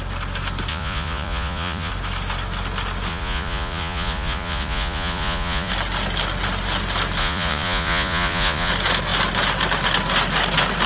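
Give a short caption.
Massey Ferguson 2705 tractor's diesel engine running at a steady speed, with a black walnut cracker clattering as it crushes the shells.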